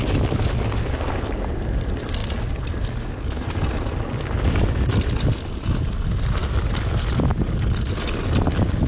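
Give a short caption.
Mountain bike riding fast down a dirt trail: heavy wind rumble on the microphone over tyre noise on dirt and stones, with frequent knocks and rattles from the bike.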